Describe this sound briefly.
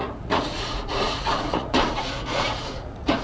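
Pre-oiled grill pad scrubbed back and forth across the metal grates of a hot charcoal grill.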